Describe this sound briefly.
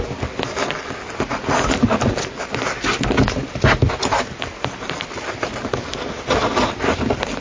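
Electrical tape being peeled off its roll and wrapped around wires and a plastic connector: faint, irregular crackling and rustling of the tape and of fingers handling it.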